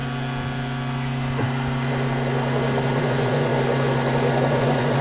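Steady electrical hum from a home-built HHO generator running: its power supply, fan and electrolyte pump working as the cell makes gas. A soft rushing noise builds from about two seconds in.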